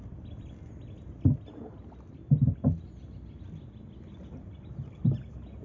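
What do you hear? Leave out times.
Wooden rowboat under oars: a handful of irregular knocks from the oars working against the wooden hull, over a steady low noise of moving water.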